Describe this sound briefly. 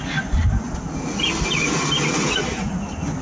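Small birds chirping: many short, high sweeping notes repeated throughout.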